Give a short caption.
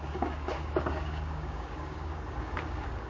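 Paper shopping bag rustling as small cardboard tea boxes and a foil tea pouch are taken out and set down on a table, giving a scatter of light knocks and taps.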